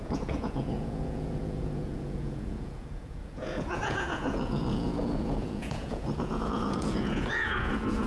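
Cat yowling during mating. A low sound gives way about three and a half seconds in to a wavering, drawn-out cry that grows loudest near the end as the pair separate.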